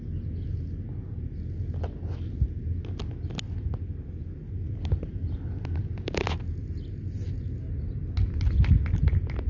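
Wind rumbling on the microphone in gusts, with a few faint clicks and ticks; the rumble swells about eight and a half seconds in.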